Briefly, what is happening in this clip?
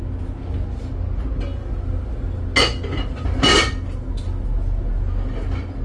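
Metal cooking pots and lids clanking on a gas stove.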